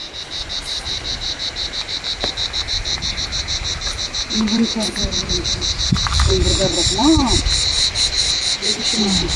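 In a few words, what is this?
insect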